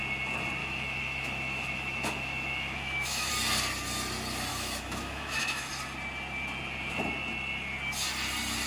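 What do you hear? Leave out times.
Petrol-engined log saw with a 700 mm circular blade, its 13 hp engine running steadily and the blade whining.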